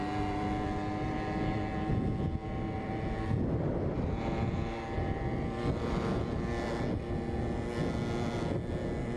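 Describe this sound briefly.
Small two-stroke moped engine running hard at race speed.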